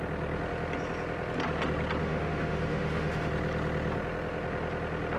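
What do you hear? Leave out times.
Caterpillar 428D backhoe loader's four-cylinder diesel engine running steadily under hydraulic load as the backhoe digs. A few sharp knocks come from the bucket and arm.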